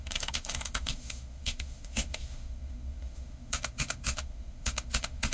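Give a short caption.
Royal Kludge RK F68 low-profile mechanical keyboard.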